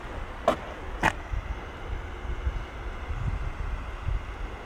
burg/wupper: müngstener straße - bring it back to the people: miniatures for mobiles soundwalk
miniatures for mobiles soundwalk (in a hurry)
a test walk through my miniature "heimat, liebe"; from müngstener straße to eschbachstraße
bring it back to the people: november 27, 2012